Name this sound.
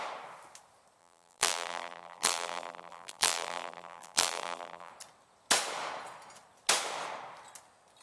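pistol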